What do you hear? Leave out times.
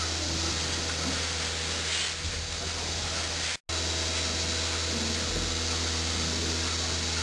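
Milking machine running: the steady drone of its vacuum system.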